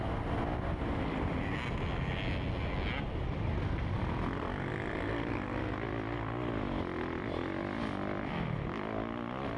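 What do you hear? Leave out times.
Motocross dirt bike engine revving hard through the gears, its pitch climbing and dropping over and over, with steady wind noise on the on-board microphone.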